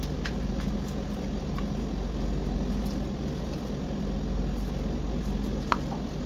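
Steady low mechanical hum, with a few faint ticks and one sharper click near the end.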